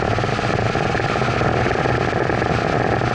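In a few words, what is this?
outboard motor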